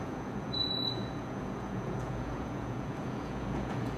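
Air conditioner giving one short, high beep about a second in as its temperature setting is turned down, over the steady hiss and hum of the unit running.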